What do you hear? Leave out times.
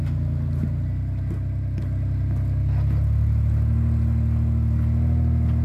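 Toyota 4Runner's engine working under load as the truck crawls up a rock ledge, held at steady revs.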